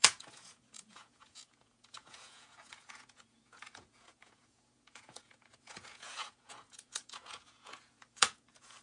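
Plastic bottom access cover of a Dell Latitude 3440 laptop being pried off by hand: sharp snaps as its retaining clips let go, the loudest just after the start and another near the end, with lighter clicks and plastic scraping in between.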